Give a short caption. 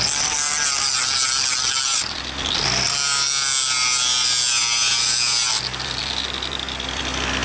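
Angle grinder grinding on steel rail in several long runs, its motor whine wavering as it bites.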